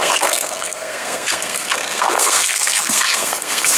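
Shallow canal water splashing and sloshing in several short, irregular bursts as someone wades through it in waders.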